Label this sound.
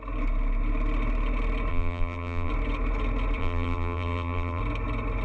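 vehicle engine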